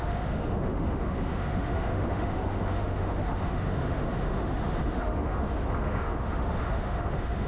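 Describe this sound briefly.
Strong gusty wind buffeting the microphone: a loud, dense, steady rush of noise, heaviest in the low end.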